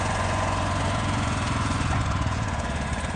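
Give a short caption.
Argo 6x6 amphibious ATV engine running steadily as the vehicle works through mud.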